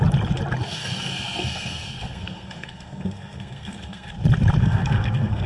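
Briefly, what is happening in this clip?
Scuba diver breathing through a regulator underwater.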